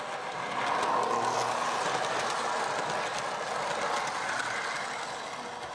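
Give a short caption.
Lionel Liberty Special toy train running on tubular metal track: its electric motor hums and its wheels rattle over the rails.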